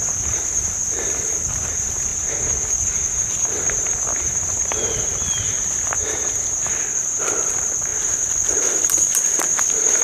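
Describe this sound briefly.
A steady, high-pitched trill of insects in the woods, over the quieter rolling and rattling of a mountain bike on a dirt trail.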